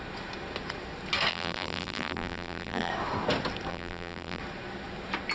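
An oven door being handled and a metal baking sheet slid onto the oven rack: a few short clatters and scrapes about one and a half seconds in, softer knocks after, and small clicks near the end.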